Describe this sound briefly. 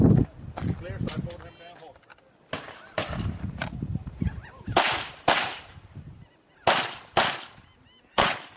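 Handgun shots fired in quick strings, many in close pairs, with short pauses between strings.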